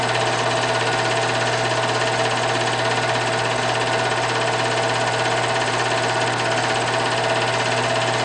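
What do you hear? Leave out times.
Home-movie film projector running: a steady mechanical whir and clatter over a constant hum.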